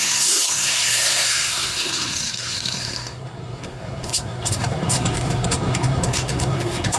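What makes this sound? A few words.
angle grinder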